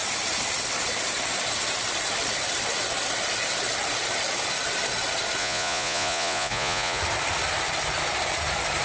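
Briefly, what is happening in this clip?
Sawmill machinery running steadily with a loud hissing mechanical noise.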